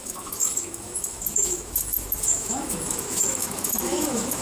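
Bangles jingling in quick, irregular clicks, with rustling and knocks from a phone being handled while carried. Faint rising and falling tones sound in the background in the second half.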